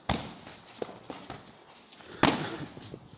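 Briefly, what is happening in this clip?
Boxing-glove punches landing on focus mitts and a sparring partner's gloves.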